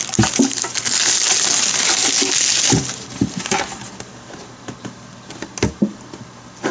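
Plastic shrink-wrap crinkling for the first few seconds as it is peeled off a metal trading-card tin, followed by scattered light knocks and clicks as hands handle the tin and work its lid loose.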